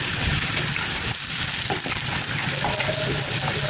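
Slices of parboiled potato frying in oil in a nonstick pan, with a steady sizzle. A few light clicks and scrapes of a metal fork come through as the slices are turned over.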